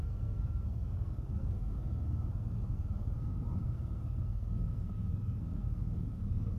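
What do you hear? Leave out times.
Cessna 310's twin piston engines at low power, with a steady low rumble heard from inside the cockpit as the plane rolls out on the runway after landing. A thin whine slowly falls in pitch as the aircraft slows.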